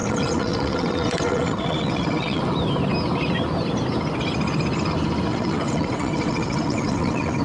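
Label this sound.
birds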